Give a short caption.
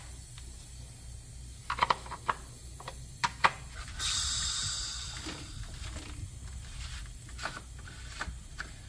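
Sharp clicks and knocks of hands working at the engine while a leak-down tester is fitted to a cylinder.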